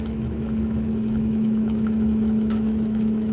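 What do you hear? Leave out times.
Plastic slotted spatula stirring simmering misua noodle and sardine soup in a non-stick wok, with irregular clicks and scrapes against the pan over the bubbling of the broth. A steady low hum runs underneath.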